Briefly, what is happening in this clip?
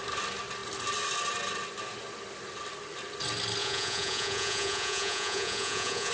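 Friction stir welding machine running: a steady motor hum and whine under the rotating tool grinding and rubbing against aluminium plate.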